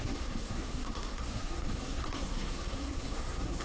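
Scattered clicks of a computer keyboard and mouse, in small groups about a second in, around two seconds in and near the end, over a steady low hum.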